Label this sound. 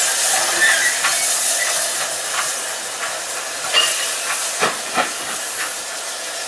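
steam locomotive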